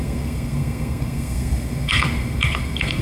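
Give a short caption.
Keys on a HedgeHog 4 lighting console being pressed.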